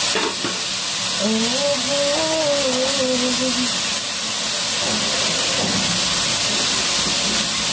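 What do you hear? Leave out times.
Chicken pieces and ginger frying in a wok in the fat rendered from the chicken, with no oil added; a steady sizzling hiss.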